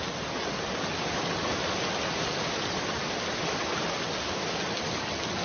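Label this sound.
rain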